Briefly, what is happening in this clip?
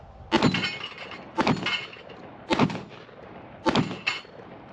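A shot-timer beep.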